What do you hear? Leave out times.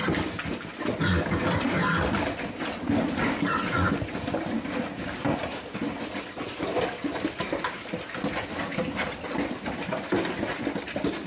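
A group of pigs eating at a low feeder, with grunts and noisy chewing and slurping of wet feed made of ration, soy hulls and whey.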